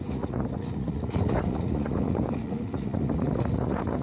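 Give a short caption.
Heavy diesel earthmoving machinery running: a Caterpillar 345 hydraulic excavator working beside an idling dump truck, with wind buffeting the microphone.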